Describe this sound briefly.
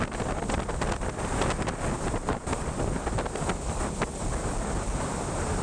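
Strong storm wind over a rough sea, buffeting the phone's microphone in a loud, gusting rush with no let-up. It is typical of typhoon winds.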